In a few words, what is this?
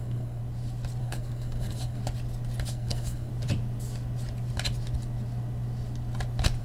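card pack wrapper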